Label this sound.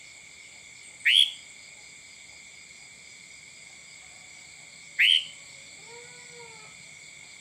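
bulbul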